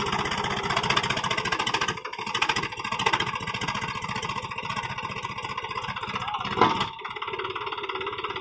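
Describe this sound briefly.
Mahindra B275 DI tractor's three-cylinder diesel engine revving hard under load as it strains to pull a sand-laden trolley with its rear wheels dug into loose sand.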